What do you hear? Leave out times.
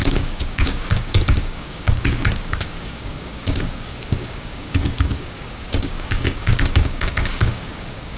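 Typing on a computer keyboard.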